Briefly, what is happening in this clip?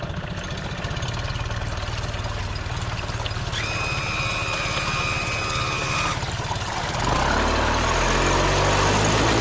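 Outboard motor on a flats skiff running steadily at low speed.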